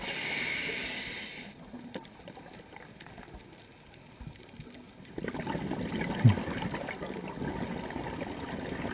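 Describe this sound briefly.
Scuba diver breathing through a regulator underwater.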